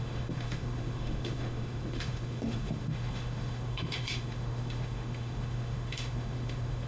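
Scattered clicks and taps as a plastic clamp and its quarter-inch bolt are handled and tightened with a nut driver, at irregular times, with the sharpest knocks about two and a half and four seconds in. A steady low hum runs underneath.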